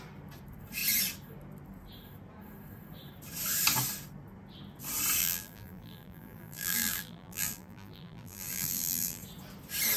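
Petoi Nybble robot cat's small leg servos whirring in about eight short bursts as the robot moves between push-up poses.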